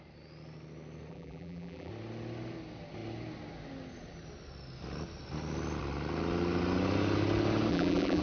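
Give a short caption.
M35 Reo deuce-and-a-half army truck under way, its engine revving up through the gears: the pitch climbs.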